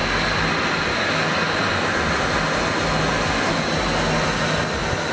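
Shark upright vacuum cleaner running on carpet: a steady rush of air with a thin high whine over it.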